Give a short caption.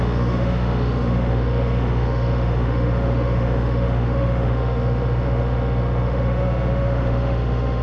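Soft-serve ice cream truck's motor running with a steady low drone.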